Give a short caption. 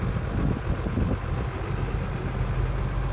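1997 Chevy C6500 tow truck's engine idling steadily.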